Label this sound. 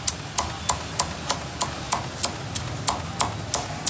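cleaver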